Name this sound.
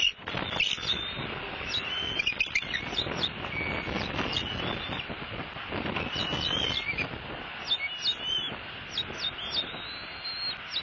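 bird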